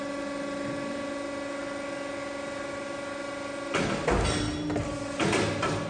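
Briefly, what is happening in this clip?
SOCO SB63-Auto CNC mandrel tube bender running, its hydraulic pump humming steadily with a whine.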